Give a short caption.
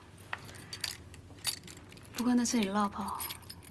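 Light metallic jingling and clinking, in scattered small clicks, between two brief lines of spoken film dialogue.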